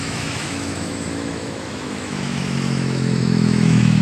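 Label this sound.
engine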